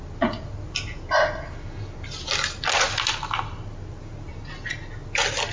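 Scattered short sounds of a woman crying, with breathy gasps, mixed with rustling as she handles a slip of paper. They come in small clusters, the densest in the middle and another near the end.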